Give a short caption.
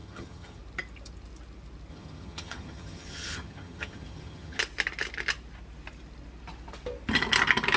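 Soft clicks and taps of metal tongs and fingers on a plate while food is assembled.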